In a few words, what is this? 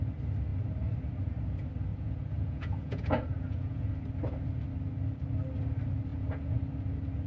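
background noise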